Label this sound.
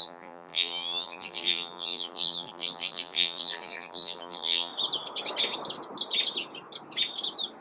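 songbird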